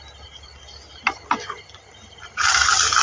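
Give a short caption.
Two sharp clicks.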